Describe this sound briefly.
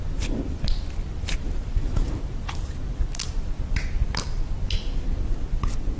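Close-miked ASMR 'invisible trigger' sounds.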